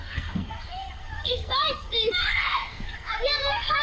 hosingen, kindergarden, playground
At a playground of the local kindergarden. A larger group of kids either playing ball or climbing on a wooden construction.
Recorded in the morning time on a warm, windy summer day.
Hosingen, Kindergarten, Spielplatz
Auf einem Spielplatz im lokalen Kindergarten. Eine größere Gruppe von Kindern spielt Ball oder klettert auf eine Holzkonstruktion. Aufgenommen am Morgen an einem warmen windigen Sommertag.
Hosingen, école maternelle, cour
Dans la cour de l’école maternelle du village. Un important groupe d’enfants jouent à la balle ou escaladent une construction en bois. Enregistré le matin un jour d’été chaud et venteux.
Project - Klangraum Our - topographic field recordings, sound objects and social ambiences